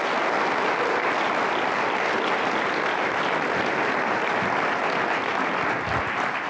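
Theatre audience applauding: dense, steady clapping from many hands that eases slightly near the end.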